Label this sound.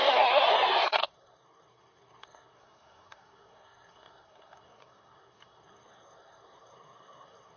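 scanner radio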